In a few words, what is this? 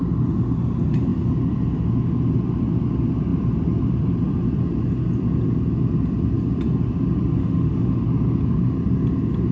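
background noise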